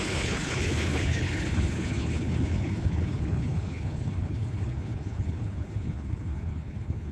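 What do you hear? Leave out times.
Passenger coaches of a departing train rolling past on the rails, a steady low rumble of wheels on track.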